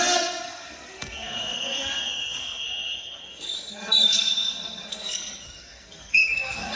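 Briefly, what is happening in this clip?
Basketball game in a large gym hall with a wooden floor.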